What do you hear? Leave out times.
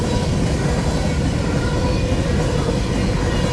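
Empty covered hopper cars of a grain train rolling past at about 50 mph: a steady, loud rumble of steel wheels on rail, with a faint steady whine above it.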